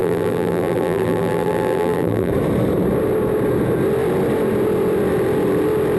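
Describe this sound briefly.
V8 crate engine of a dirt-track modified racing, heard from inside the cockpit: a loud, continuous engine drone whose pitch wavers slightly up and down as the throttle is worked through the laps.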